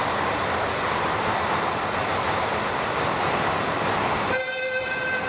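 JR Hokkaido 711 series AC electric multiple unit rolling through a station, a steady roar of wheel and running noise. Near the end the rumble drops away abruptly and a steady high tone holds for about a second.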